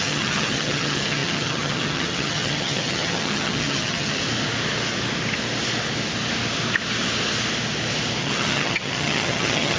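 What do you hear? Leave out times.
Steady drone of heavy machinery engines running.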